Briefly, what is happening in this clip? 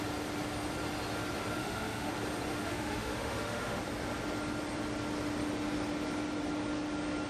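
Lexion combine harvester cutting and threshing rice: a steady engine and machinery drone with a constant hum and a higher steady whine over it.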